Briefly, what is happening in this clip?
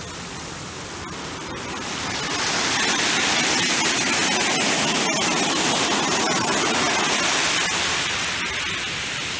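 Ocean surf washing up a sand beach.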